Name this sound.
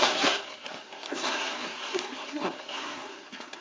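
packaging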